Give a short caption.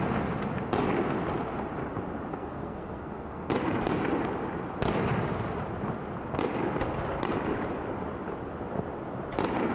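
Aerial fireworks going off.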